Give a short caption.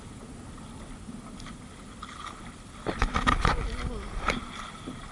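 Sea water washing against a small outrigger fishing boat, broken by knocks and bumps of fishing gear being handled in the boat while a longline is hauled in.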